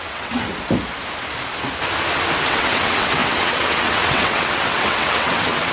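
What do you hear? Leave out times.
Heavy laminated timber keel pieces knocking dully a few times as they are handled and set in place, over a loud steady rushing noise.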